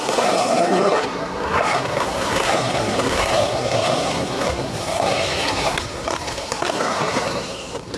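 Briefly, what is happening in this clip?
Skateboard wheels rolling on asphalt, with a string of sharp clacks as the board pops and lands.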